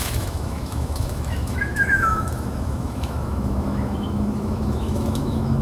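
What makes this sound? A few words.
bird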